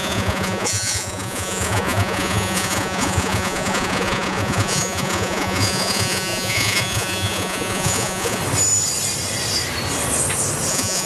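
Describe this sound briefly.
Double-stack intermodal container train rolling past: a steady loud noise of steel wheels on rail, with high-pitched wheel squeal that comes and goes. The noise dips briefly a few times.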